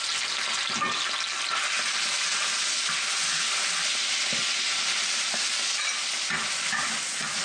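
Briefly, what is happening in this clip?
Food stir-frying in a large iron wok.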